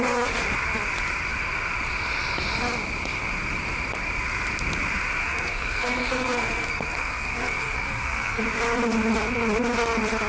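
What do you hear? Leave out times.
Insects buzzing: a steady high drone throughout, with a lower wavering buzz that comes and goes several times, like a fly passing close.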